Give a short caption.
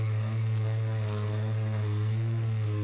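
Single-cylinder two-stroke petrol model-aircraft engine (AGM 30cc) running at steady cruise throttle, heard from an onboard camera, with its upper tones wavering in pitch.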